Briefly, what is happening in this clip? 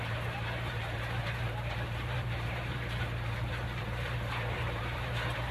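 Groundnut thresher with a conveyor feeder running steadily while threshing peanut plants, a constant low machine drone. Voices can be heard faintly behind it.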